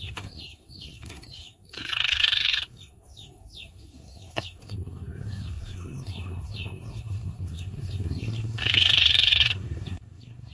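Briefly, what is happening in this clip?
Crescent-chested babbler (tepus pipi perak) calling.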